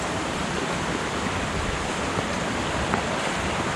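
Steady rush of a river flowing over flat rock ledges.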